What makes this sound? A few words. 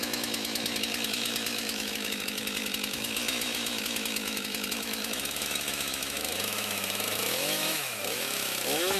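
chainsaw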